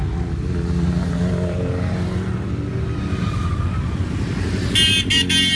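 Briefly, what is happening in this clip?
Motorcycles riding past one after another at low speed, their engines running and revving.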